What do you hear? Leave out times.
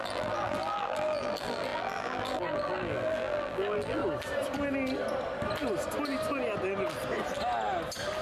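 Live sound of a basketball game in a large gym: many overlapping, indistinct voices from the crowd and players, with the ball bouncing on the hardwood as short knocks.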